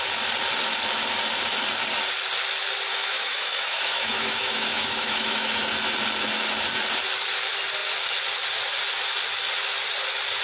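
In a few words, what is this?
electric drill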